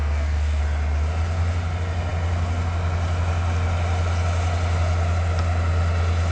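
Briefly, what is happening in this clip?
Bulldozer's heavy diesel engine running steadily under load while pushing soil.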